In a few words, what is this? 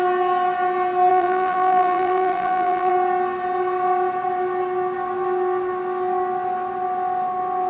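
drone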